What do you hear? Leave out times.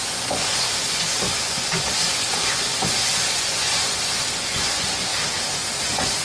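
Quail pepper fry sizzling in a non-stick pan while a spatula stirs it, with light taps and scrapes of the spatula against the pan now and then; the masala is being cooked down until dry.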